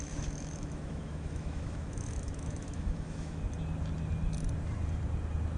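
A low, steady engine hum that grows a little louder after about a second, with a few faint high clicks over it.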